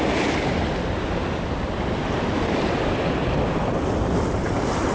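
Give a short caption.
Ocean surf washing and breaking against a rock ledge, with wind on the microphone.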